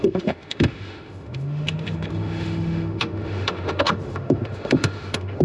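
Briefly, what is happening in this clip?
Metal hand tool clicking and knocking against the bolts and rail of a camper slide's roller bearing mount: a run of sharp, irregular metal clicks.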